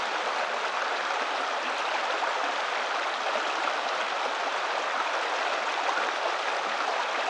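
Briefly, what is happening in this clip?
Shallow stream babbling over rocks in a small riffle, a steady rushing of water.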